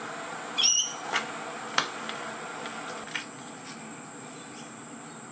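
Handling of a packet of plastic replacement line-trimmer blades: a few light clicks and taps, the sharpest about one and a half seconds in. Behind it, a short chirping call about half a second in and a steady high-pitched hum.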